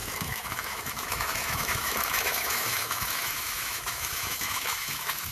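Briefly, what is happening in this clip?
Water jet from a 3/4-inch steel pipe, driven by an irrigation pump, blasting into the lake bed at the foot of a dock piling and churning and splashing up through the surface.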